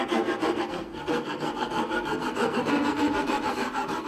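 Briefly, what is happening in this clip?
Coping saw cutting along the profile of a piece of wooden molding in quick, even strokes.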